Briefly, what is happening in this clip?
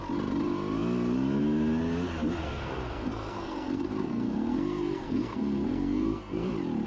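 Dirt bike engine running hard as it is ridden, revving up and dropping back again and again as the throttle opens and closes.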